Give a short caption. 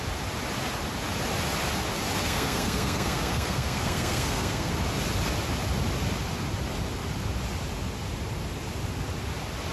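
Ocean waves breaking and washing on a beach: a continuous rush of surf that swells louder and eases off again as each set of waves comes in.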